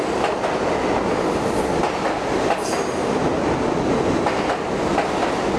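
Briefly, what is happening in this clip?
New York City subway train running, a steady noise of wheels on rail with occasional sharp clicks.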